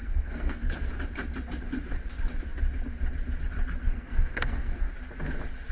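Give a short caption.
Log flume boat travelling along its water trough.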